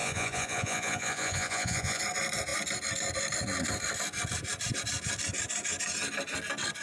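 Hand-held whetstone rubbed back and forth along the wet steel blade of a dodos (oil-palm harvesting chisel), honing its edge in rapid repeated gritty strokes. The strokes fade out about six and a half seconds in.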